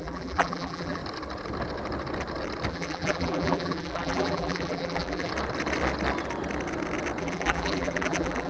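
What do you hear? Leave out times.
2020 Trek Dual Sport 4 bicycle being ridden: a steady rolling noise of tyres and wind that gets gradually louder.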